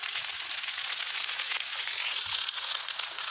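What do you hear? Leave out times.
Large land fire burning close by: a dense, steady crackle of many small pops.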